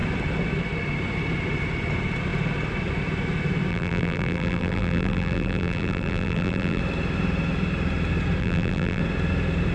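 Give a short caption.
V-twin adventure motorcycle engine running at a steady pace.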